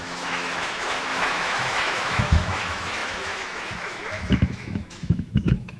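Audience applause that swells, then dies away over a few seconds, followed by several short low thumps near the end.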